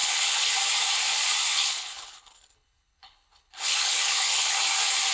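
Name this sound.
cordless ratchet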